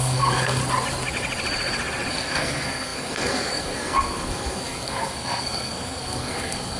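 Insects around an opened beehive: a low buzzing hum that fades about half a second in, and a high insect chirp pulsing on and off. A couple of sharp knocks from the wooden hive parts being handled.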